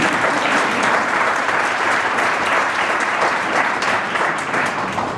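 Audience applauding, many hands clapping steadily and easing off near the end.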